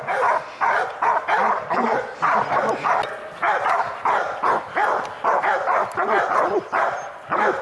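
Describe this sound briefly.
A pack of bear hounds barking at a black bear treed above them: the steady bawl at the tree that tells the hunters the bear is treed.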